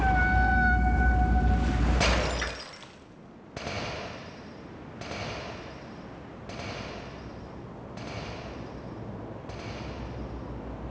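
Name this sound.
crow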